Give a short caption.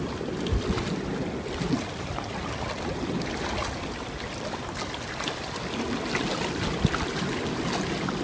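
Sea water washing against jetty rocks, with wind on the microphone, as a steady even noise.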